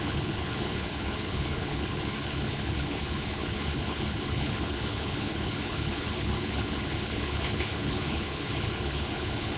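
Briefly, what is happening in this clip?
Strips of meat frying in a nonstick wok: a steady sizzling hiss over a low, even hum.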